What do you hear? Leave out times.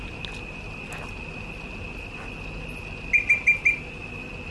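A steady, high-pitched insect drone.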